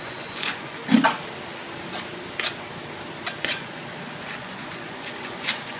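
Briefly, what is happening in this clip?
Scattered sharp taps and knocks of bullnose coping pavers being handled and set.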